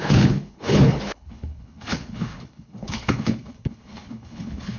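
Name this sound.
cardboard box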